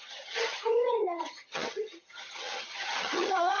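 Plastic shopping bags and snack packets rustling and crinkling as they are handled and unpacked, with a couple of sharp crackles about two seconds in and voices talking over it.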